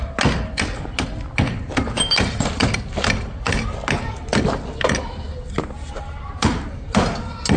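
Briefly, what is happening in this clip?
Hand hammer striking the brick and mortar at the foot of a wall.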